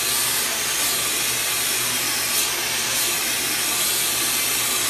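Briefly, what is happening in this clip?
Glassworking bench torch burning with a steady hiss as glass tubing is heated in its flame.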